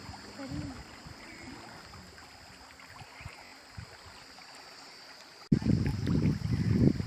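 Open-air ambience with a steady high hiss and a few quiet words near the start. After an abrupt cut about five and a half seconds in, loud, uneven low rumbling of wind on the microphone.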